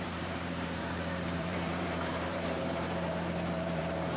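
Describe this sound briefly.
Low, steady drone of a RORO cargo ship's diesel engine carrying across the water, made up of several steady hum tones.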